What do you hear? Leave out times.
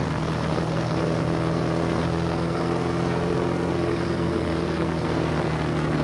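Race pickup truck's engine heard from inside its cab.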